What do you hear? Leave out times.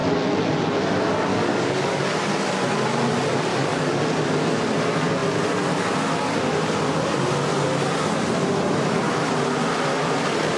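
A pack of IMCA Modified dirt-track race cars running their V8 engines hard around the oval, a dense, steady, unbroken engine noise from several cars at once.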